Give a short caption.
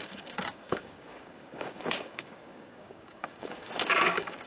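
Small parang from the Anika workshop chopping through thin shrub stems.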